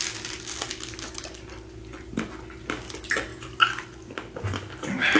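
Close-miked eating sounds: biting into and chewing a chocolate-coated ice cream bar, with small scattered clicks and mouth noises over a faint steady hum.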